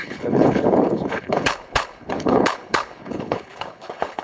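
Pistol shots from a Para P14 fired on a practical-shooting stage: a quick pair about a quarter second apart, a third shot a second later, then fainter shots near the end, with rushing noise between them. A short metallic ring at the very start, like a struck steel target.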